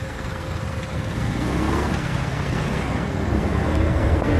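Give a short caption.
Small motor scooter's engine running while riding, speeding up and easing off several times, with a whine that rises and falls each time.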